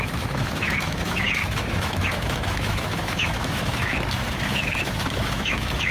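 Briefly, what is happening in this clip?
Frogs croaking in a pond.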